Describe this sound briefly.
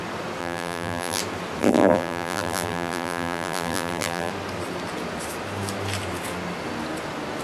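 Craft scissors and paper napkin being handled on a tabletop: a few light snips and clicks.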